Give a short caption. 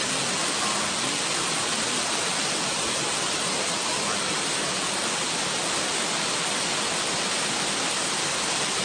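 Large waterfall cascading over boulders close by: a steady, loud rushing of falling water that does not change.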